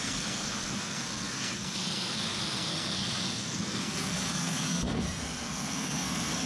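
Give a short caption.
Jet engine on a test trailer running under power, a loud steady roar with a hissing top end.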